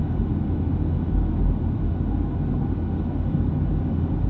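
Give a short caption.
Steady cabin drone of a Boeing 737-700 in flight, heard from a window seat by the wing: the CFM56-7B turbofan engines and the airflow over the fuselage make a loud, even low rumble with faint steady whine tones above it.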